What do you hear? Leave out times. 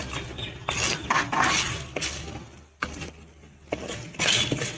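A spatula scraping and stirring whole spices (coriander seeds, peppercorns, cumin, bay leaves and star anise) as they dry-roast in a clay pot, with irregular scrapes and the seeds rattling against the pot.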